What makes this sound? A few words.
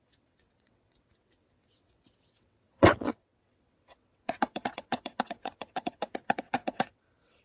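bottle tapping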